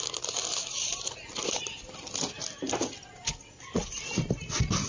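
Paper and cardboard being handled: crinkling and rustling of paper sheets, then a few dull thumps near the end as the cardboard box is gripped and moved.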